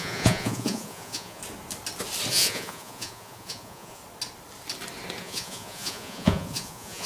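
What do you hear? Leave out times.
Plastic squeeze bottles of acrylic paint being handled and squeezed: scattered small clicks and ticks, with a few louder knocks as bottles are picked up and set down.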